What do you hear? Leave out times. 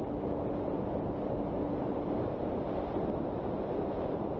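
Wind rushing over the microphone of a camera mounted on a Bixler 3 RC plane in flight, over the steady drone of its brushless electric motor and 10x7 propeller. The pitch holds even, as at constant cruise throttle.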